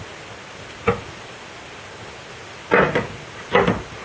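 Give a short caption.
Sharp clicks and knocks of small stainless steel calibration weights being handled with metal tweezers, lifted off a plastic scale platform and set into a plastic case.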